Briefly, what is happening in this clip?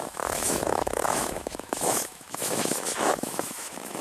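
Footsteps crunching through snow at a walking pace.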